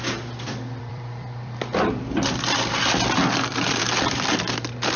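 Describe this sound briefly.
Snack vending machine: two short beeps.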